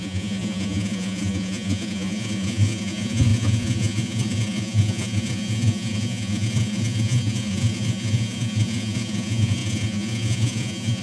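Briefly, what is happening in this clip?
Hobao Hyper .21 nitro engine, a small two-stroke glow engine on a bench test stand, running on its own at a steady, even speed.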